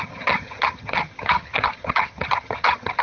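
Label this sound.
horse hooves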